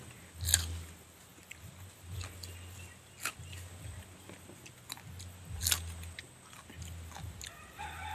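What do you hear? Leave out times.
Raw green chillies being bitten and chewed.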